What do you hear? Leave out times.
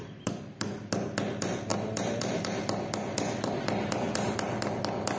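Small hammer tapping a metal pin through a wooden knife handle to rivet the handle scales in place.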